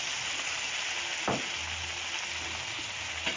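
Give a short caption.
Chopped tomatoes, shallots, garlic and chilies sizzling in hot oil in a steel wok as they start to fry, with a steady hiss.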